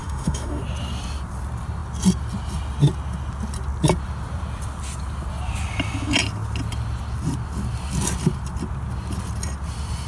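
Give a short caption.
Irregular clicks and light knocks, about seven, of pump parts being handled and seated as the stages of a Flint & Walling CJ101 pump are fitted onto the shaft by hand. The clicks come over a steady low hum.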